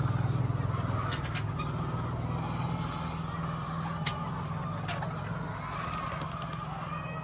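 Flock of laying hens clucking and calling in a shed over a steady, loud low hum from a machine. There are a few sharp clicks, including a quick cluster of them about five and a half seconds in.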